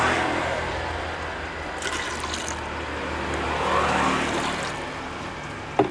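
Liquid poured from a plastic measuring jug into a plastic bucket already holding liquid, trickling and splashing: first molasses, then the rinse from the jug about three and a half seconds in. A few sharp knocks near the end as the jug is shaken out over the bucket.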